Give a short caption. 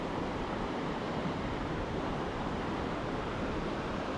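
Ocean surf washing up a sandy beach: a steady rush of breaking foam and water.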